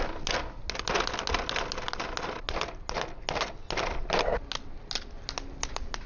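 Two screwdrivers chipping and scraping at a thick block of ice, making a rapid, irregular run of sharp taps and clicks. The ice is really thick, and the screwdrivers are making little headway.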